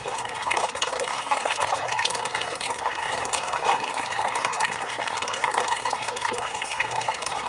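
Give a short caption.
Small solar fountain pouring a thin stream of water from its spout into the water of its basin: a steady trickling splash.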